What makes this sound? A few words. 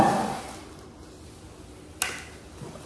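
people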